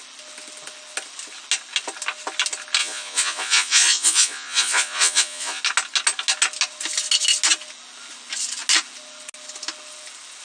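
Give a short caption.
Sped-up kitchen handling sounds: a rapid, irregular run of clicks, knocks and rustles as tortilla dough is pressed flat by hand, flour is sprinkled from a paper bag and a wooden rolling pin works the dough on the worktop.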